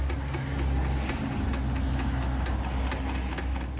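Light metallic ticking and clicking of a nut and washers being spun by hand along the threaded rod of a homemade axle-seal installer tool, over a steady low hum.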